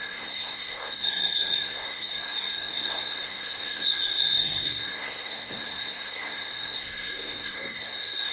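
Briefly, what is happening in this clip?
A steady chorus of forest insects, several high tones layered together without a break.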